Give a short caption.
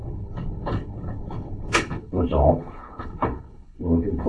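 Reel-to-reel tape recorder switched on, humming steadily, while its controls and mechanism are handled with several clicks and knocks.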